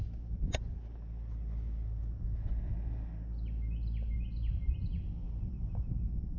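Steady low rumble of outdoor noise on the microphone as a baitcasting rod is cast, with one sharp click about half a second in. Around three and a half to four and a half seconds in, a bird sings a quick run of repeated chirps.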